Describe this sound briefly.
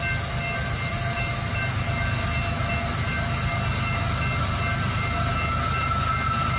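Approaching freight train's lead GE diesel locomotives working hard at full throttle (notch 8) up a grade, a steady low rumble that grows louder as they near.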